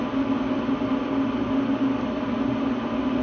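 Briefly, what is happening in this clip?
A lampworking bench torch burning with a steady, unchanging rush of gas flame.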